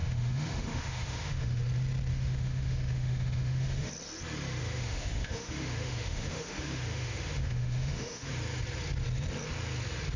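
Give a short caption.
Ford 5.0 V8 of a 1984 Ford LTD LX running at a raised idle on its first start after an Eaton M112 supercharger install, with the blower's belt not yet fitted.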